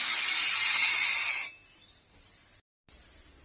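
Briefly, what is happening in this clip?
Small metal hand trowel scraping over sand.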